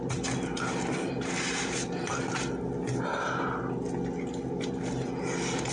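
Eating sounds of a breakfast sandwich on toast being bitten and chewed, with a few small clicks and a soft rustle partway through, over a faint steady hum.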